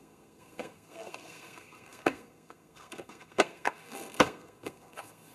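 Plastic bumper cover being pushed and worked into place by hand against the fender and headlamp, giving a string of sharp clicks and knocks, the loudest about two and four seconds in.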